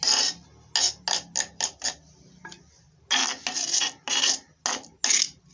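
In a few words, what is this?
bowl scraping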